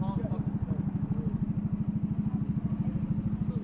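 A small boat's engine running steadily underway, with a fast, even chugging beat and a low hum.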